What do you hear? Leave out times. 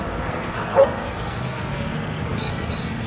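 A dog barking.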